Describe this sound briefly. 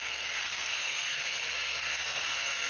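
Model railway train running on its track, a steady rattling hiss of the wheels with a thin motor whine.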